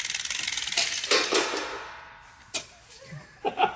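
Ratcheting lever chain hoist clicking rapidly as its chain and pawl are worked, then two sharp metallic clacks followed by a short fading ring, and one more click later.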